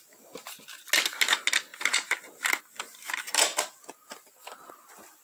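Plastic VHS tape cassettes being handled: an irregular run of clicks and clacks starting about a second in and thinning out near the end.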